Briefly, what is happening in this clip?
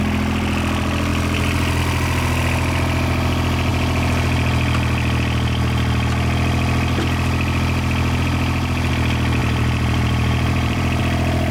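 John Deere 430 lawn tractor's three-cylinder diesel engine idling steadily.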